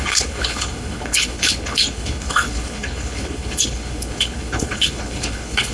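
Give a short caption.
Forks and knives clinking and scraping on ceramic plates, in scattered sharp clicks, over a steady low hum.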